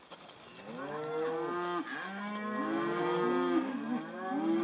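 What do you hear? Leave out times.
Herd of beef cattle bawling as they are driven along a road. Many long moos overlap one after another.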